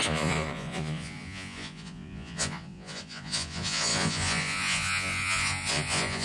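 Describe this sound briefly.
Spinning fishing reel being cranked and rod tackle handled.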